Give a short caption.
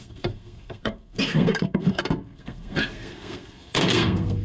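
A spanner clinking and knocking on metal threaded fittings as they are screwed onto a seacock.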